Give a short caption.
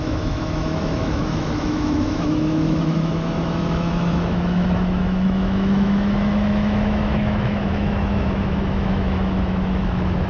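Motorcycle engine running on the road at a steady cruise under heavy wind rush on the microphone, its pitch rising and falling gently.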